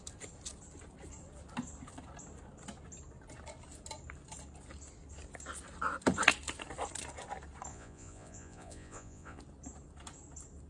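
A dog's brief vocal sound, close up, about six seconds in, over a steady low background hum and a few faint clicks.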